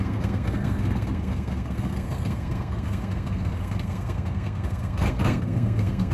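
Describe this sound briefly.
Super Stock 4x4 pulling truck's engine running loud and rough at low revs.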